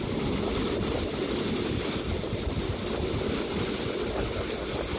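Sea surf surging and churning inside the Kiama Blowhole's rock chasm, a steady rush with wind buffeting the microphone.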